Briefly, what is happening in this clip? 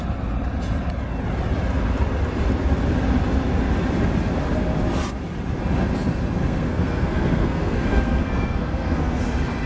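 CSX freight train led by two GE ES40DC diesel-electric locomotives approaching and passing.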